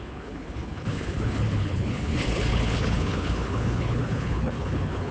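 A car drives past close by: its engine rumble and tyre noise swell about a second in, peak around two to three seconds in, then ease off as it moves away up the street.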